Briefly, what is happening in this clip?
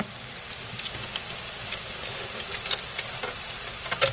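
Light clicks and taps of hands handling and lifting the plastic housing of a Furuno FCV-585 fish finder.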